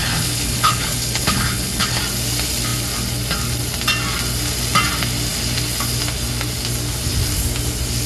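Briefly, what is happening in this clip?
Diced onions sizzling on a discada, a steel plow-disc wok, over charcoal.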